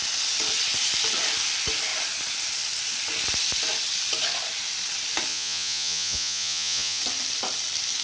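Pointed gourd, potato and tomato pieces sizzling in hot oil in a pan while being stirred, with a utensil scraping and clicking against the pan every second or so.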